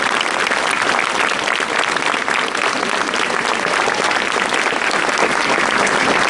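A large crowd applauding, many hands clapping together in a steady, continuous spell.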